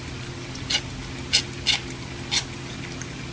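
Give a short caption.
Black cat chewing and licking raw rabbit meat off a plate.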